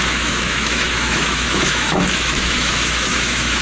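Ground beef sizzling steadily in a pan on high heat as its liquid cooks off, with two light knocks, the louder one about two seconds in.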